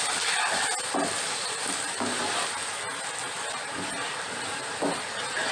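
Cut cluster beans and sliced onion sizzling in hot oil in a nonstick kadhai while a spatula stirs and tosses them to mix in the spice powders. There are a few light knocks of the spatula against the pan.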